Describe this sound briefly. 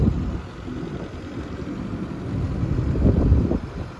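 Diesel engine of a Ravo 540 STH street sweeper running steadily at idle, with irregular gusts of wind buffeting the microphone.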